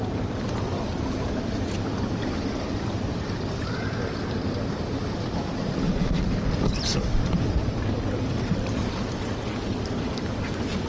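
Indoor swimming pool ambience: a steady wash of water noise and reverberant hall sound, with a brief louder disturbance, including one sharp sound, around six to seven seconds in.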